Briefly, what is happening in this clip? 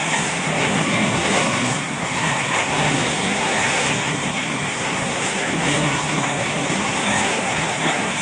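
A boat under way: water rushing and splashing along the hull at the bow over a steady engine hum, with wind on the microphone.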